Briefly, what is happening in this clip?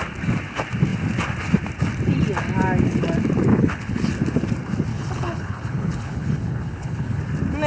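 Wind buffeting the microphone in irregular gusts, with scuffing footsteps through wet grass and slushy snow.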